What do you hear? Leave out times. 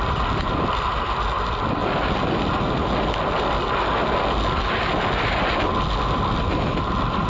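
Wind buffeting the microphone of a camera on a road bike moving at speed.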